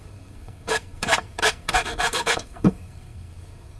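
Hand file scraping on the end of a steel-wire crank: a quick run of about eight strokes over nearly two seconds, then a single knock.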